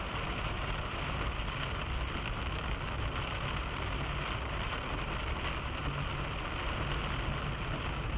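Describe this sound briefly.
A car driving at speed on a highway: steady tyre and engine road noise.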